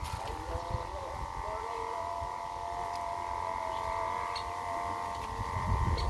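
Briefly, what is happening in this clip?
The hummer (ডাক) on a large flying chong kite droning steadily in the wind.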